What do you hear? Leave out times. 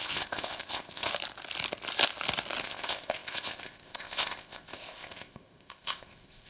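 A foil Pokémon VS booster pack crinkling and tearing as it is opened by hand.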